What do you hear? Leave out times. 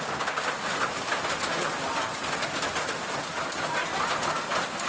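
Heavy rain mixed with hail pelting the ground: a dense, steady pattering of many small impacts.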